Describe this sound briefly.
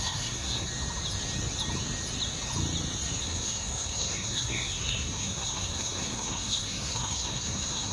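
A steady, dense chorus of high-pitched chirps and trills.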